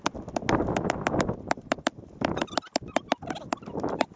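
Small hatchet chopping a dry branch on a wooden block: a quick, uneven run of sharp knocks, with rustling of twigs between the strokes.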